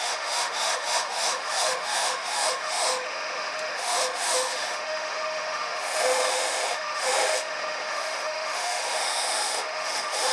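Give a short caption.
A wood lathe running, with a hand-held turning tool cutting into a spinning cherry blank: a steady hiss of the cut over the machine's hum.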